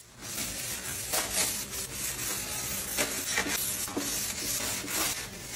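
Sponge scrubbing cream cleaner over a dishwasher's stainless-steel inner door: faint, irregular rubbing strokes.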